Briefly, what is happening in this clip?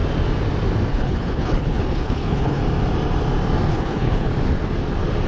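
Kawasaki Ninja 400's parallel-twin engine under way, with rushing wind noise.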